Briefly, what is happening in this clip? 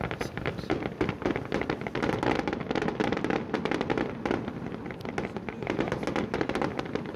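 Fireworks display.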